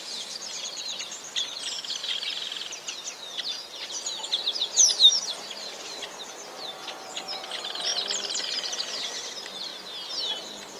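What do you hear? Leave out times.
Many small birds chirping together in a dense, continuous chorus of short, quick falling notes.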